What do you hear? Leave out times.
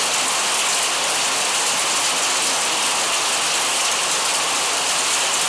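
Heavy rain pouring down in a thunderstorm, a loud, steady, even hiss.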